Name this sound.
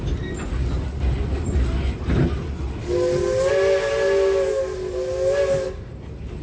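steam whistle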